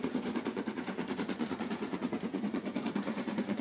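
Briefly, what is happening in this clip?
LMS Stanier 'Black Five' 4-6-0 steam locomotive working hard.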